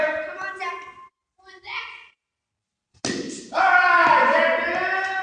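Children's voices: short calls in the first couple of seconds, then a sharp knock a little over three seconds in and a long, drawn-out vocal sound that bends in pitch to the end.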